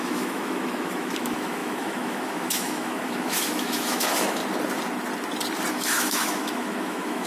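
A PVC floor sheet being lifted, folded back and slid over a concrete floor, with a few short scrapes and rustles, over a steady low hum.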